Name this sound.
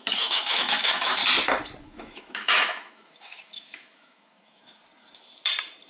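velcro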